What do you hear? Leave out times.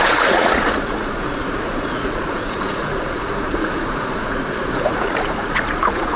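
Water splashing and sloshing over a steady hiss.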